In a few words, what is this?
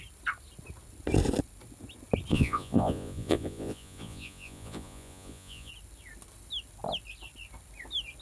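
chicks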